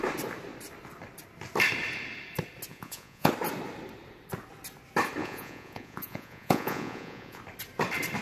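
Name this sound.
tennis ball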